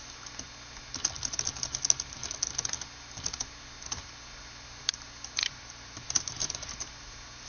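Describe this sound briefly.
Typing on a computer keyboard.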